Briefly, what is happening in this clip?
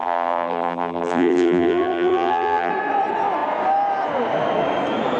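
A man's voice talking amid crowd chatter and occasional shouts.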